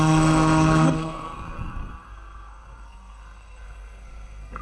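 Electric motor and propeller of a foam RC plane running at high throttle with a loud, steady, pitched buzz. The buzz drops off sharply about a second in, then carries on faintly as the plane flies away.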